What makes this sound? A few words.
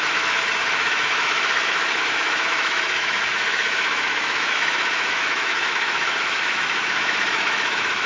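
band saw mill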